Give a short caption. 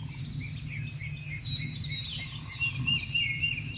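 Birds singing at dawn.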